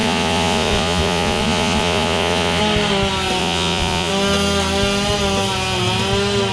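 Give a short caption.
Husqvarna professional chainsaw with AutoTune running loud and steady while cutting through a log, its engine pitch wavering slightly under load.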